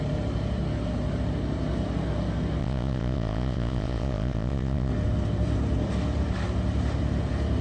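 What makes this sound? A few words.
outboard motor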